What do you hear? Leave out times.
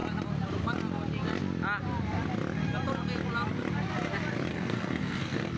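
Underbone motorcycle engines running and revving around a dirt track, their pitch rising and falling, with voices of a crowd mixed in.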